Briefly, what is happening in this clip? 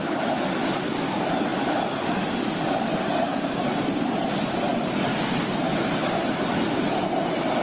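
Florida East Coast Railway freight train's cars rolling past at speed, a steady, loud rumble and rattle of steel wheels on the rails.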